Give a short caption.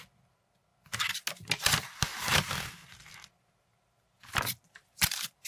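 Clear plastic parts bag of building bricks crinkling and tearing as hands pull it open.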